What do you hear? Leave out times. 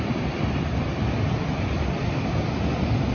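Sea surf breaking and washing over shoreline rocks, in long swells that rise and fall as each set of waves comes in. One brief sharp click late on.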